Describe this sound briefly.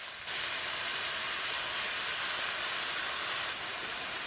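Ground meat sizzling as it fries in a stainless steel wok.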